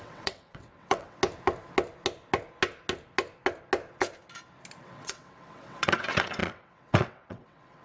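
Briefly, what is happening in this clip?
A black-headed mallet tapping a piston down through a ring compressor into the cylinder bore of a Subaru 2.5L SOHC engine block.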